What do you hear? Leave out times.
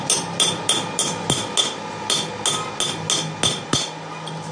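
Hammer striking a steel punch set in a wheel-hub stud hole, driving out a broken wheel stud.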